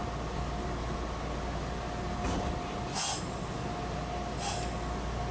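Meitetsu 6000 series electric train heard from inside the car: a steady rumble with a faint steady whine. Three short, sharp clatters come about two, three and four seconds in.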